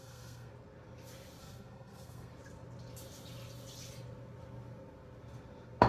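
A bathtub being scrubbed by hand in several short swishing strokes over a steady low hum, then two sharp knocks about five and a half seconds in as an aerosol cleaner can is set down on the tub's edge.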